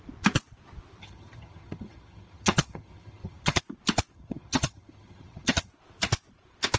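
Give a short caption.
Pneumatic brad nailer firing nails into pine pallet boards.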